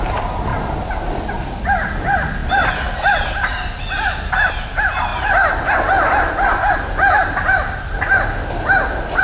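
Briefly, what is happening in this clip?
A flock of wild turkeys calling: many short, repeated calls overlapping, continuing without letup. The flock is stirred up just after a shotgun shot dropped one of the hens.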